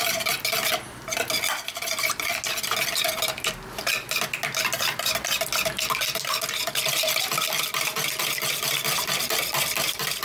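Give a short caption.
Egg and milk being beaten fast in a plastic mixing bowl with a whisk.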